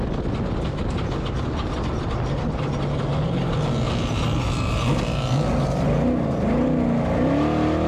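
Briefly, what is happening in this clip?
V8 engine of a Ford Ranger desert race truck heard from inside the cab at speed, its pitch climbing and dropping again and again as the driver works the throttle, over a constant rush of wind and off-road rattle.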